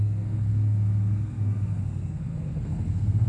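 Ram TRX's supercharged 6.2-litre V8 pulling under load as the truck climbs a rough hill in four-wheel drive: a steady low drone that eases off around the middle and builds again near the end.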